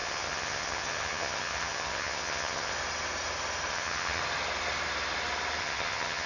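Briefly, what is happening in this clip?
Mercruiser 140 four-cylinder marine engine idling steadily and sounding terrible. It has a vacuum leak at the head, probably a wrong intake gasket letting it suck air.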